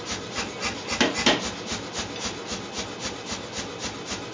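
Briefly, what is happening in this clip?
Power hammer forging a hot steel block.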